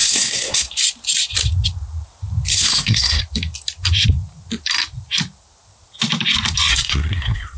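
Metal rifle cartridges clinking and scraping against each other and their box as they are handled, in irregular bursts with a short pause about five and a half seconds in, with a low rumble of handling noise under some of them.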